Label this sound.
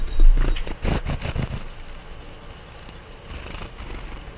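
wind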